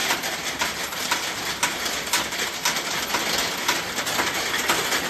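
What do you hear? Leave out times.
Pigeons in a wire-and-wood loft cooing, with irregular sharp clicks and taps scattered throughout.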